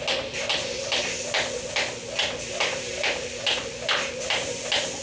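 Jump rope skipping: the rope slapping the floor together with light landings of sneakers, a steady rhythm of sharp slaps about two and a half times a second.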